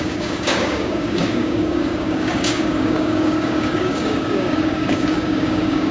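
Fire truck's engine running with a steady hum, with a few sharp cracks about a half and two and a half seconds in.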